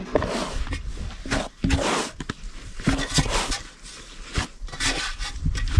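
Hands kneading a large mass of bread dough in a metal basin: irregular soft squishing, pressing and rubbing sounds. There is a low thump near the end.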